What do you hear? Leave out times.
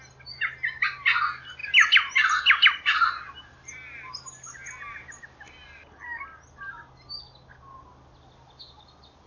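Wild birds calling.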